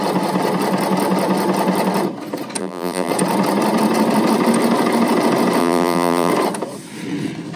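BERNINA sewing machine stitching at a steady speed, easing off briefly about one and a half seconds in, then running on and stopping near the end.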